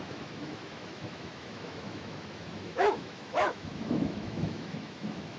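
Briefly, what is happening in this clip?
Thunderstorm.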